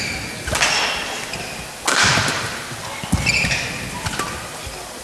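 Badminton rally: sharp racket strikes on the shuttlecock, two clear hits about a second and a half apart, the second the louder. Short high squeaks of court shoes on the floor come in between.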